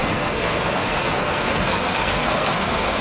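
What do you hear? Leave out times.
Heavy rain pouring steadily.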